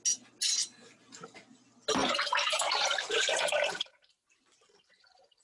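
Kitchen tap running water for about two seconds, then shut off suddenly. Two short sharp sounds come in the first second, before the water.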